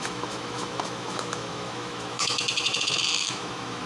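A container of dry fish food being shaken: a rapid rattle of hard little clicks lasting about a second, a little past halfway through, after a few faint ticks.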